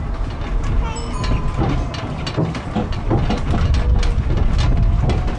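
Dotto road train moving, heard from aboard: a steady low rumble with irregular rattles and knocks from the carriages jolting along.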